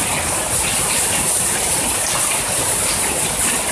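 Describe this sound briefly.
Steady rain falling, a continuous even hiss of drops that does not let up.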